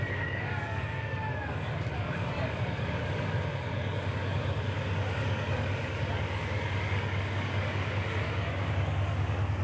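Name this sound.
car engine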